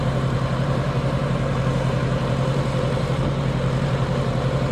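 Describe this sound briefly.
Schweizer 300C helicopter's four-cylinder piston engine and rotor running steadily at idle on the ground, a loud, even drone.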